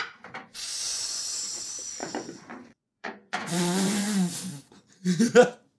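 Something being rubbed or scraped against a steel panel radiator: a rasping rub lasting about two seconds, then after a short gap a second, shorter rasping sound with a voice mixed into it.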